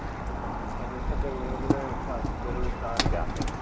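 Steady low rumble of wind on an open-air action-camera microphone aboard a small boat, with faint voices and a few sharp clicks about three seconds in as a fishing line is reeled and handled.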